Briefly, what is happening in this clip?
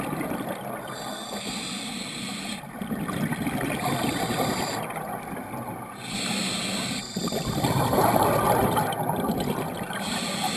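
Scuba regulator breathing underwater.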